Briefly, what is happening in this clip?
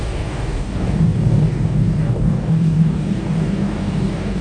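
Wind buffeting the microphone on a boat at sea, over a steady low rumble of the boat and water.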